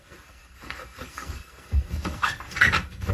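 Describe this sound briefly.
Gloved hand wiping inside a front-loading washing machine's drum and door seal: faint rubbing and scuffing with a few small squeaks.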